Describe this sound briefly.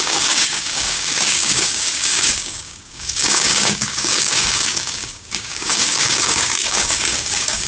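Bubble wrap and clear plastic film crinkling and rustling as they are pulled off by hand and unwrapped. The rustle swells and dips throughout.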